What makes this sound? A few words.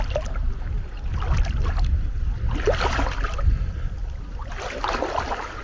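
ocean waves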